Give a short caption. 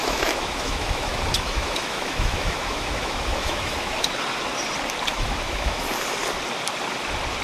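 Shallow stream running over rocks: a steady, even rush of water, with brief low rumbles now and then.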